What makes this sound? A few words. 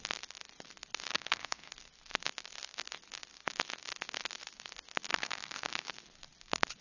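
record crackle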